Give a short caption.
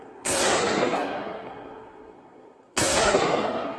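AR-15 rifle fired semi-automatically.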